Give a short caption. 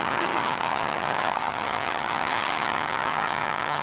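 Steady traffic noise from cars and heavy lorries on a dual carriageway, mainly tyre noise.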